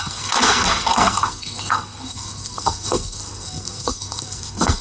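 Knocks and clatter of a stand mixer's stainless steel bowl and tilting head as dough is handled and pulled out of the bowl: a busy cluster of knocks in the first second and a half, then a few scattered single knocks.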